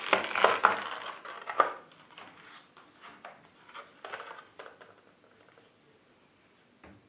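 Stiff clear plastic clamshell blister pack being pried open and pulled apart: loud crackling and crinkling of the plastic for about two seconds, then lighter crinkles and clicks that die away, with one small click near the end.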